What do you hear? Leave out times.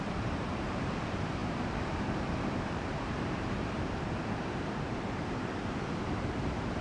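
Pacific surf during a king tide washing in over a rocky beach, heard as a steady, even wash of noise without distinct breaks.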